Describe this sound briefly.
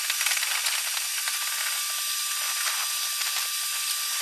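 Steady hiss of air rushing into large clear plastic sheets as they balloon up, with small crackles of the plastic.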